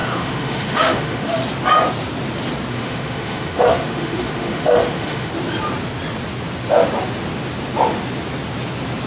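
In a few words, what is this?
puppy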